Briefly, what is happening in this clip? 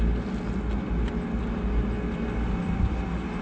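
Riding a Riblet fixed-grip double chairlift: a steady low mechanical rumble from the moving chair and haul rope.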